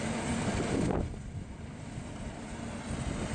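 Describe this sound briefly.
Yanmar YH850 combine harvester's diesel engine running steadily as the machine works through a rice field.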